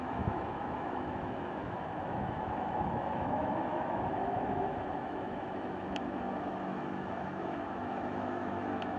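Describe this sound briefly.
An engine running steadily.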